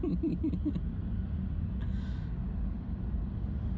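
A man laughing in quick short chuckles for about a second, then the steady low rumble of a car's cabin while it runs, with a single sharp click near the end.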